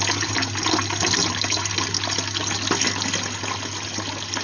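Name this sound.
fountain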